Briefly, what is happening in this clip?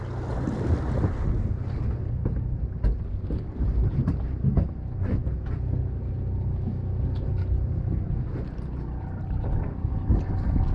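Fishing boat's engine humming steadily, with wind buffeting the microphone and scattered knocks and clatter on deck.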